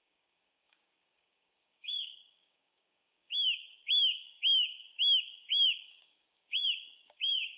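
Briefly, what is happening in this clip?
Eurasian nuthatch singing.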